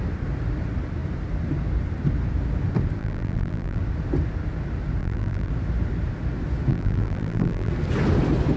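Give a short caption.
Car driving slowly through flood water, heard from inside the cabin: a steady low rumble of engine and tyres in water, with scattered small clicks.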